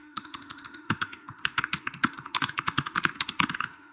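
Typing on a computer keyboard: a fast, uneven run of key clicks, several a second, with a brief pause just after the start. A faint steady hum runs underneath.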